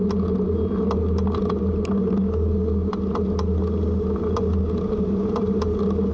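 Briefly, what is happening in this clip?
Steady riding noise of a bicycle on the road: a low rumble and hum from the tyres and frame, with frequent small clicks and rattles.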